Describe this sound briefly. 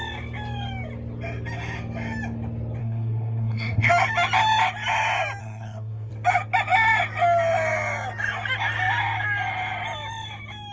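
Several gamefowl roosters crowing again and again, their crows overlapping, with clucking between, over a steady low hum.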